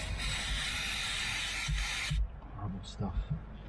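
Aerosol spray can with a straw nozzle hissing in one continuous burst of about two and a half seconds, cutting off suddenly, with two low knocks near the end of the spray and a few light handling knocks after it.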